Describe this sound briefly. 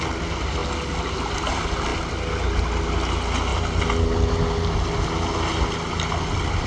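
Muddy water running steadily through a breach in a beaver dam, with wind rumbling on the microphone.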